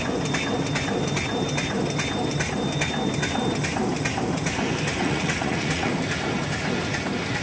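CW-800NJT glue patch handle bag-making machine running at production speed: a dense mechanical clatter with a regular beat of about two and a half strokes a second, in step with its side-sealing and cutting cycle. A thin high whine runs through it and stops about halfway through.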